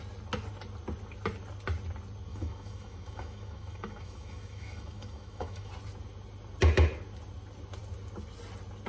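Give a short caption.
Tomato sauce simmering in a non-stick frying pan while a wooden spatula stirs it.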